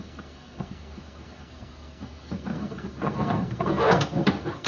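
Hard plastic trim being handled and worked loose in a car's front trunk: scattered light clicks, then a dense run of knocks, clicks and rattles from about two and a half seconds in, over a faint low hum.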